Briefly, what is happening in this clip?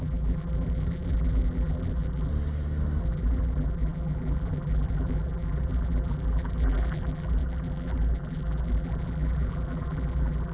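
Car engine and tyres at a steady cruising speed on a wet road, heard from inside the cabin: a loud, even drone that holds one pitch, over a light road hiss.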